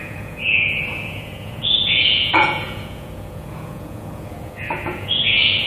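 Kitchen knife cutting a fried egg omelette with lá mơ leaves on a wooden cutting board: short scraping strokes of the blade through the egg and a few sharp knocks of the knife on the board, the loudest about two and a half seconds in.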